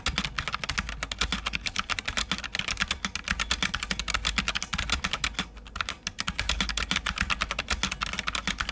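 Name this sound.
mechanical keyboard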